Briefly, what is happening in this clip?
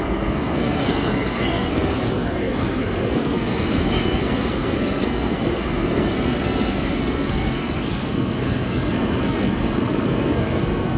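New York City Subway R142 train pulling into the station and stopping.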